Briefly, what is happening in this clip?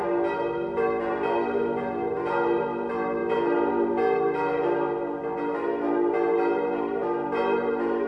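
Four cast-iron church bells cast by Weule in 1949, struck notes d', f', g' and b', swinging in full peal, their strokes following one another in a continuous overlapping stream. Their strike notes sit out of line with one another, a badly distorted strike-tone line in the uploader's judgement, on bells the uploader expects to fail before long.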